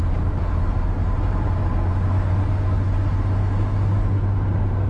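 Inside the cab of a 1993 Ford F150 pickup driving on a gravel road: the 300 cubic inch inline-six engine runs at steady cruising speed with a steady low drone, mixed with tyre and road noise.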